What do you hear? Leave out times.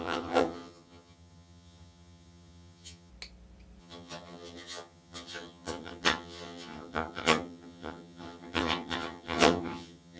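Screwdriver work on metal computer-case parts: scraping, clicking and rattling as screws are driven to fasten a drive cage to the case panel.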